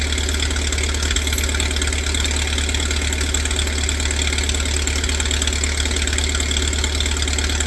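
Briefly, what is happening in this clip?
John Deere 440-A log skidder's diesel engine idling steadily while it waits to drag logs on its chokers.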